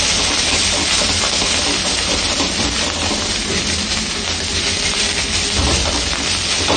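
Grated onion and ginger-garlic paste sizzling steadily as they fry in oil in a non-stick kadhai, stirred with a silicone spatula: the onion-garlic base being browned for a masala.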